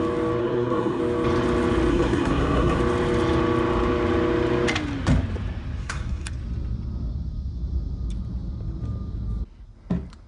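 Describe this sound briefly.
Light metallic clicks and clinks.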